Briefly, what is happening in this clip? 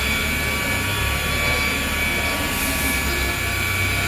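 Electric rotary polisher running with a steady high whine as its pad buffs a painted truck body panel.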